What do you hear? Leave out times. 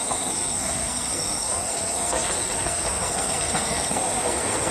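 Insects calling in a steady high buzz with a pulsing trill.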